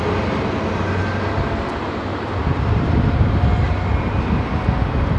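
Class 43 HST moving off on the curve, its diesel power car running with a steady low rumble that grows rougher and a little louder about halfway through.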